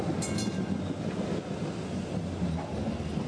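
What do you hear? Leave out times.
Historic PCC tram passing close by on grass-covered track: a steady low rumble of wheels and motors on the rails.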